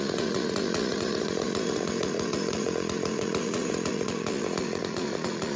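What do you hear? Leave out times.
Pioneer P61 chainsaw's two-stroke engine running on the bench while its carburettor is tuned.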